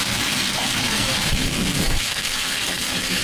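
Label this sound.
frying oil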